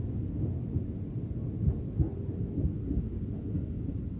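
Electric commuter train passing close by at speed: a steady low rumble with irregular thumps of wheels running over the rails.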